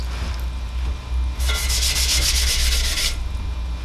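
A sponge rubbed over the spinning pottery wheel head to wipe it down: a stretch of rapid, rhythmic rubbing lasting almost two seconds midway, over a steady low hum.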